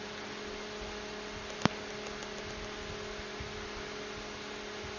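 Steady electrical hum in a quiet room, with soft low knocks and one sharp click about two seconds in.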